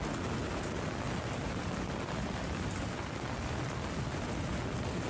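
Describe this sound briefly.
Heavy typhoon rain falling steadily, a dense, even hiss of rain striking the ground and surfaces.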